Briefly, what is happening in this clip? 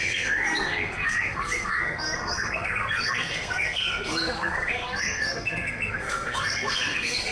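White-rumped shamas (murai batu) singing: a dense, unbroken stream of overlapping fast whistled phrases and trills that carries on without a pause.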